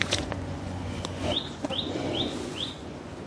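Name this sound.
bird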